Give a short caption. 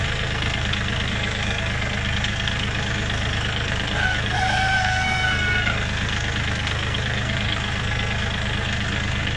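Kioti 3510 compact tractor's three-cylinder diesel engine running steadily at idle, driving the backhoe's hydraulics as the boom is lowered to the ground.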